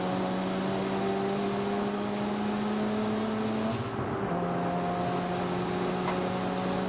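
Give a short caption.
In-cabin sound of a turbocharged Mazda RX-7 FD3S's bridge-ported 13B rotary engine pulling hard, its pitch climbing slowly through each gear.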